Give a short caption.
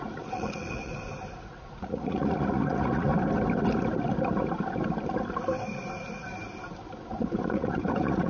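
Scuba diver breathing through a regulator underwater.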